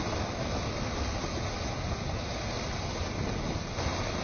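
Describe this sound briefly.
Loud, steady rushing of a fast-flowing, muddy river, with no let-up or separate events.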